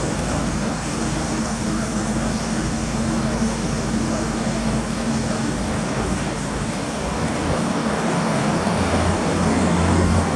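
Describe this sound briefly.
Mitsubishi Lancer Evolution Wagon GT's MIVEC turbo four-cylinder engine idling steadily.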